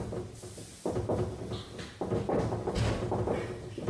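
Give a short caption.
Dry-erase marker writing on a whiteboard: a run of short, irregular squeaking and scratching strokes as letters are written.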